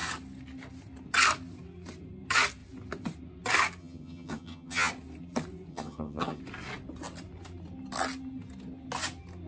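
Steel mason's trowel scraping and cutting wet mortar on a mortar board, a series of sharp scrapes roughly once a second.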